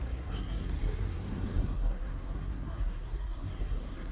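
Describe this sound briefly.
Volkswagen Vento 1.6 TDI diesel under way, heard from inside the cabin: a steady low rumble of engine and road noise.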